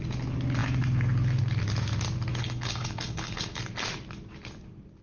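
Clear plastic accessory pouch crinkling as it is handled and opened, with one sharp click about three and a half seconds in, over a low steady hum. The crinkling fades toward the end.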